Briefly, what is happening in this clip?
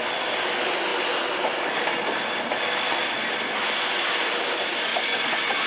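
Virgin Class 390 Pendolino electric train rolling slowly into a curved station platform, its wheels squealing.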